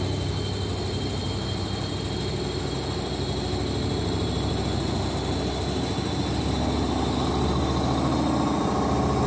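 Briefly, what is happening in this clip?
Commercial front-loading laundromat washing machine starting its spin.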